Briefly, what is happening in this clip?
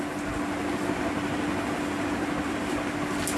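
A steady, even hum of room noise.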